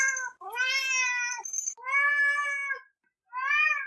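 A domestic cat meowing four times in a row, drawn-out meows with short silent gaps; the second and third are the longest, the last is short and rises then falls.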